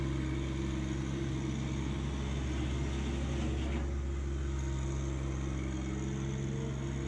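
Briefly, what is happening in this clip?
John Deere 1025R subcompact tractor's three-cylinder diesel engine running steadily.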